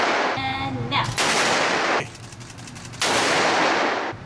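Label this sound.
handgun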